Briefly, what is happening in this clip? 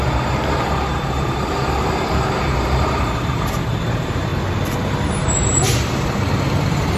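City street traffic, a continuous low rumble. Short hisses of a heavy vehicle's air brake cut through it.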